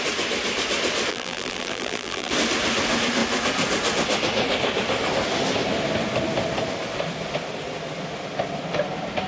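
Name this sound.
steam train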